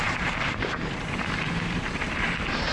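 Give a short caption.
Riding noise of an electric mountain bike climbing a trail, picked up by an action camera.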